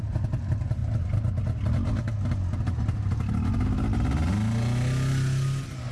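Two-cylinder two-stroke snowmobile engine (Taiga 500) running with a rapid rattling beat. About three and a half seconds in it is revved up in a rising whine and held, then drops back a second and a half later.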